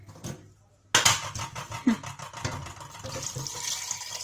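A couple of knocks as the lid of a plastic water jug is opened. Then, about a second in, water pours steadily from the jug into a stainless steel pot of dried apricots.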